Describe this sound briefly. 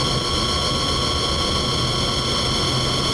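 Banbury 3D internal rubber mixer running with its hydraulic pump: a loud, steady industrial machinery drone with several steady high whining tones, the main motor under load.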